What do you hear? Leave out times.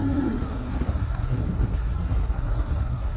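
BMW R1150GS boxer-twin engine running on the move, its note slowly rising and falling with speed, under heavy wind buffeting on the microphone.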